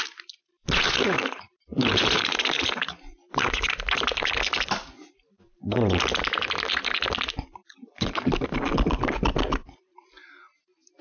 Sound effects > Human sounds and actions
Technically NSFW. A gross series of sounds created to accentuate a joke involving the lips of a vagina's labia flapping very loudly. Could be used for any manner of weird moments, like someone digging their face into a pie or something else that produces wet, motorboating sounds.